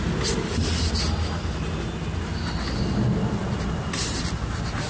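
Pen writing on a lined notebook page: a run of short, scratchy strokes with pauses between them, and a light knock about half a second in.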